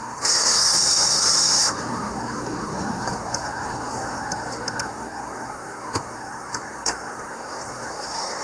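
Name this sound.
drill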